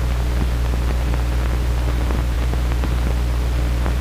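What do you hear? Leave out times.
Surface noise of an old film soundtrack: a steady low hum and hiss, with scattered faint clicks and crackles.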